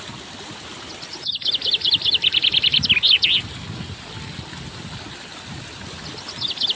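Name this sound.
songbird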